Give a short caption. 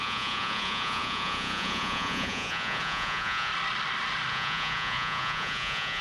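Reciprocating saw cutting through a galvanized steel cattle panel: a brief start.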